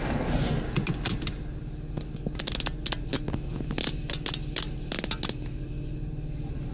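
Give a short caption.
Steady rumble of a car driving.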